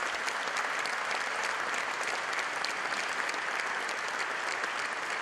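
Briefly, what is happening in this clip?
Audience applause, a dense, steady clapping of many hands that holds at the same level throughout.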